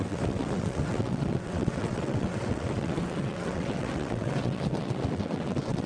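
Wind buffeting the microphone over the running and jolting rattle of a riding lawnmower towing a trailer.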